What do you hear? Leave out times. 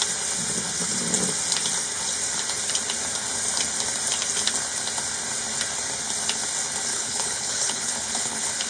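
Tap water running steadily into a sink, with liquid pouring from a glass flask into the stream.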